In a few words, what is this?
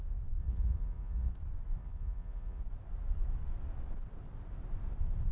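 door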